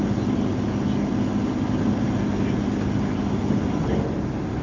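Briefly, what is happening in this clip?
Semi truck's diesel engine droning steadily under road and tyre noise, heard from inside the cab at highway speed.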